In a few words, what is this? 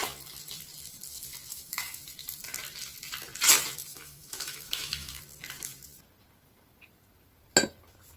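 plastic packaging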